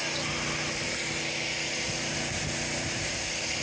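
Sprinkler heads of a newly installed aerobic septic system spraying during a test, heard as an even hiss under a steady low machine hum.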